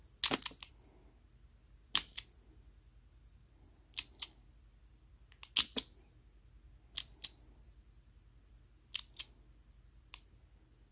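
Steel shackle of a dial combination padlock being tugged up against the lock body and let go, giving sharp metallic clicks, mostly in pairs, every second or two.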